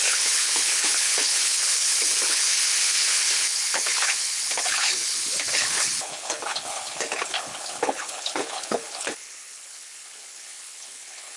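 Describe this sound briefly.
Chopped tomatoes frying in hot oil in a pan, sizzling steadily while a spoon stirs them.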